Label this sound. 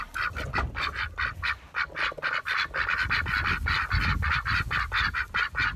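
duck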